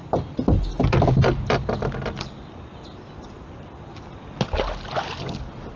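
Sharp clicks and knocks as a bass is handled on a boat deck, then a short splash about four and a half seconds in as the bass is let go over the side into the water.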